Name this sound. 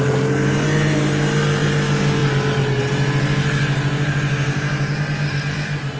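motor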